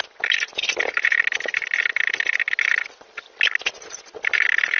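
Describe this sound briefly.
Pencil lead scratching on paper in quick short strokes.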